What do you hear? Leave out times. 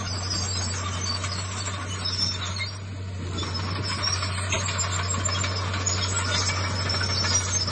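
Heavy diesel earthmoving machinery running under load: a steady, deep engine drone.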